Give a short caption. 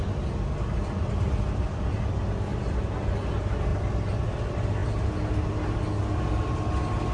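Old bus's engine and exhaust running steadily under way, heard inside the passenger cabin. The sound is loud and low-pitched, with road noise around it.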